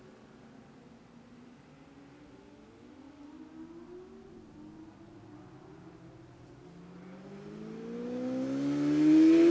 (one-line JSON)
{"title": "Jacksons Ln, Scarborough, UK - Gold Cup 2020 ...", "date": "2020-09-11 13:11:00", "description": "Gold Cup 2020 ... classic superbikes practice ... Memorial Out ... dpa s bag Mixpre3", "latitude": "54.27", "longitude": "-0.41", "altitude": "144", "timezone": "Europe/London"}